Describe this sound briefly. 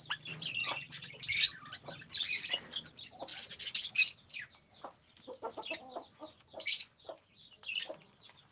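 A group of sun conures squawking and chattering in high-pitched bursts, with many sharp little clicks of beaks cracking seeds.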